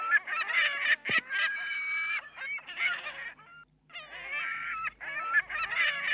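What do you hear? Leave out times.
A flock of flamingos calling: many overlapping honking calls in dense bursts.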